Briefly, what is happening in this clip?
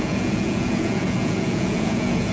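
Chicken pieces frying in a wide, shallow pan of hot oil, bubbling and sizzling over a steady low roar.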